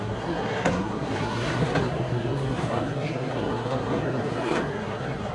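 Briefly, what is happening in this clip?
Loaded double-stack intermodal well cars rolling past, their wheels clattering over and over on the joints of old jointed rail.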